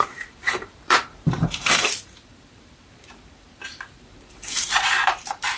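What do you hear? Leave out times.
Adhesive tape being slit with a pointed tool and peeled off a clear plastic parts box: a series of short tearing sounds and clicks.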